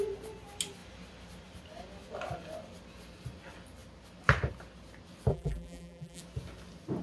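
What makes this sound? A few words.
spoon and pot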